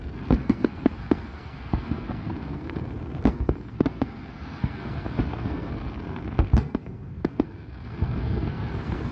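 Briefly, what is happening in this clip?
Fireworks display: a dense, continuous run of shell bursts, many sharp bangs close together over a steady crackle.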